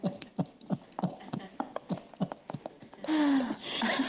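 Soft laughter: a run of short breathy pulses, each falling in pitch, about three a second. About three seconds in it gives way to a longer falling voice sound, like a sigh.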